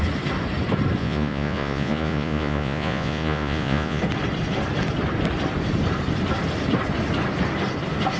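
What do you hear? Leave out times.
A steam-hauled train running by, its carriage wheels clicking over the rail joints.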